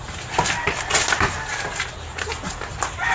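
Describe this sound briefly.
A basketball bouncing on a concrete court: a handful of sharp thuds at uneven intervals.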